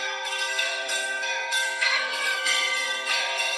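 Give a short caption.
Russian Orthodox church bells rung by hand in a continuous peal: many small and medium bells struck in quick succession over steady ringing tones.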